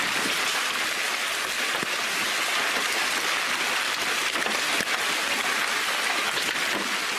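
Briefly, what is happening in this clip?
Heavy hail coming down: a dense, steady clatter of hailstones.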